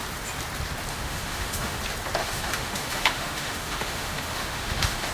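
Hailstorm with heavy rain pelting down: a steady hiss of falling hail and rain, with scattered sharp cracks of single hailstones striking hard surfaces and splashing into pool water.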